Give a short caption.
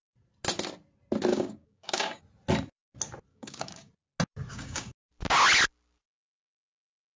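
A quick series of about a dozen short clatters and scrapes from small objects being handled and set down on a table, each cut off sharply into dead silence.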